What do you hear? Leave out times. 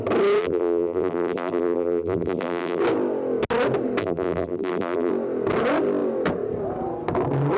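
Nissan GT-R's twin-turbo V6 revved hard again and again while standing still, each rev rising and falling, with sharp pops and bangs from the exhaust as it spits flames.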